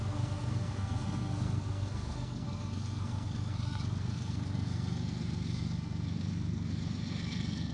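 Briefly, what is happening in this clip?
Freight train of boxcars rolling past, with steady wheel and car noise.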